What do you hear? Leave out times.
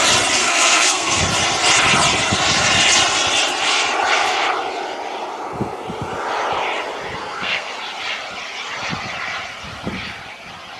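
Model jet turbine of a radio-controlled Eurofighter Typhoon in flight: a steady turbine whine over a rushing hiss.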